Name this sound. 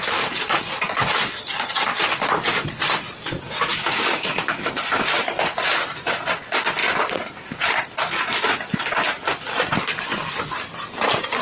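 kitten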